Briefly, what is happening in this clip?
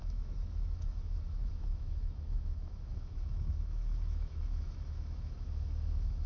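Steady low rumble of a car driving along a country lane: engine and tyre noise with no change in pace.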